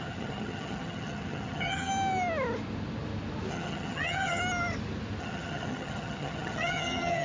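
Cat meowing: three drawn-out meows a couple of seconds apart, each holding its pitch and then sliding down at the end, with a fourth starting at the very end.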